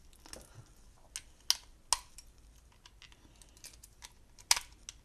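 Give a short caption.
Irregular sharp plastic clicks and taps, about a dozen, from a small ring light's battery cover being worked at and pried, which stays stuck shut.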